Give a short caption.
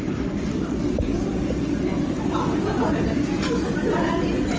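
Steady background chatter with scattered clinks of tableware and metal tongs on a charcoal grill's wire grate, while pork slices sizzle on the grill.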